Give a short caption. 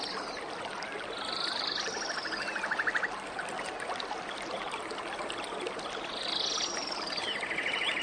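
Water rushing steadily over a small cascading waterfall into a pool.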